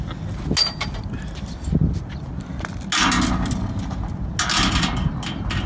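Landing net and its metal handle knocking on a concrete pier: one sharp clank about a second in, then a dull thump and two louder scuffling rustles as a freshly caught freshwater drum (sheepshead) is handled in the net.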